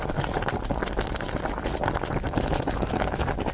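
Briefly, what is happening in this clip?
Pot of beef short-rib soup at a hard rolling boil, bubbling and crackling steadily and loudly.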